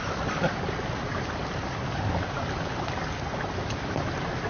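Steady rushing of a flowing creek, with a few faint clicks.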